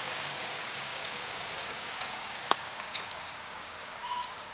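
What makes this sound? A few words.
background noise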